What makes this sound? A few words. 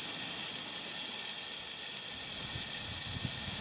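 water spray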